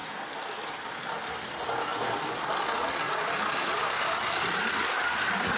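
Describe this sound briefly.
Darstaed O gauge tinplate Pannier tank engine and coaches running on the model railway track: a steady rolling rattle and whir of the wheels.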